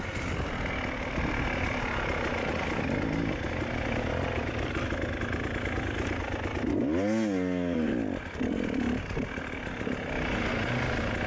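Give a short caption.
Enduro dirt bike engines revving up and down over and over as the bikes pick their way over rough ground.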